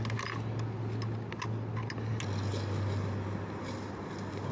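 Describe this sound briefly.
Close clicks, knocks and rustles of a camera being handled and set down.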